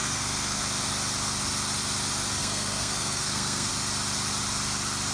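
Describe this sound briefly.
Generac 2500 PSI pressure washer's 6-horsepower Vanguard engine running steadily, with the hiss of the high-pressure spray jet blasting concrete.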